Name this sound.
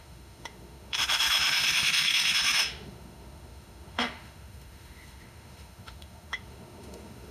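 stone abrading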